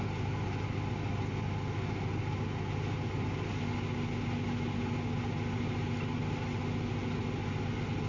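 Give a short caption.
Steady low mechanical hum at an even level.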